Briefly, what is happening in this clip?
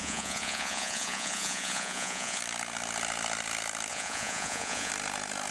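Ford 5030 tractor's diesel engine running hard under load, pulling a weight-transfer sled.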